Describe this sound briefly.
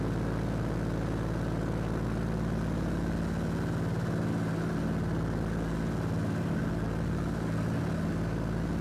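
Steady drone of a Scottish Aviation Twin Pioneer's two Alvis Leonides radial piston engines and propellers, heard from inside the cabin in level flight.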